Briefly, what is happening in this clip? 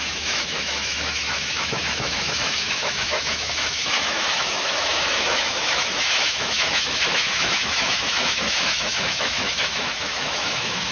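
High-pressure water jet from a hot-water pressure-washer lance hissing steadily as it blasts the wheels, tyres and chassis of a truck.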